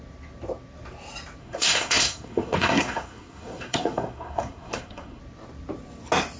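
Scattered handling noises on a workbench: small clicks, a short clatter about one and a half seconds in followed by a rustle, and a sharp knock near the end.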